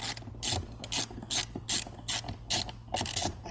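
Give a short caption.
Ratcheting screwdriver undoing a T20 Torx screw in car dash trim. A few light clicks.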